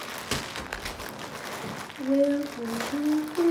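Clear plastic clothing bag crinkling and crackling as it is handled and opened. From about halfway through, a woman's voice hums a few steady notes over it.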